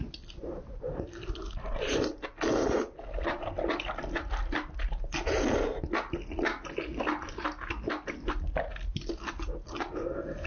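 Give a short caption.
Close-miked eating of octopus hot pot with chewy jjolmyeon noodles.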